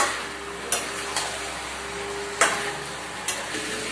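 Spatula stirring a thick jackfruit and chickpea curry in a pan over a turned-up gas flame: a steady sizzle with several sharp knocks and scrapes of the spatula against the pan.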